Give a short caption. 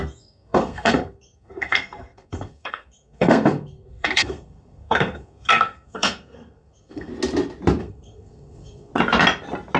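Short offcuts of Merbau hardwood decking knocking and clattering against one another as they are set down and stacked: an irregular run of sharp wooden clacks, some in quick clusters, with pauses between.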